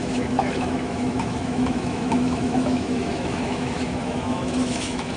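A large pan of chole (chickpea curry) simmering while it is stirred by hand, giving a steady watery bubbling and sloshing over a constant low hum.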